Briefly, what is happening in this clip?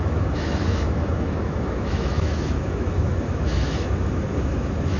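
Electric potter's wheel spinning steadily: a motor hum under a constant hiss.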